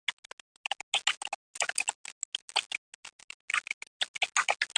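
Typing on a computer keyboard: a run of faint, quick, irregularly spaced keystrokes.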